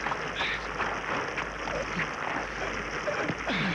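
Two people struggling: scuffling and scattered short knocks, with a few brief cries, the clearest a little before the end, over a steady hiss.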